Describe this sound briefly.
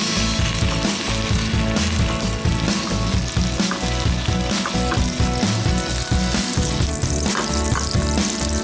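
Butter and onions sizzling steadily in a stainless steel sauté pan over a gas flame while they are stirred with a wooden spoon, with a few sharp clicks.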